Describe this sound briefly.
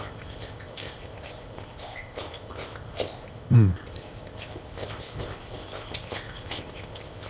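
A dog lapping water from its bowl: a long run of small wet clicks.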